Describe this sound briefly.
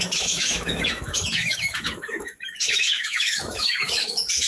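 A flock of budgerigars chirping, warbling and squawking together in a dense, continuous chatter while they feed.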